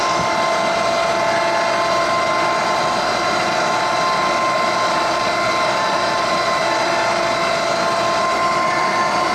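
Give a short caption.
Microcut Model 837 vertical milling machine's variable-speed head, driven by a 3 hp motor, running with the spindle turning and the power quill feed engaged: a steady mechanical whine with several held tones.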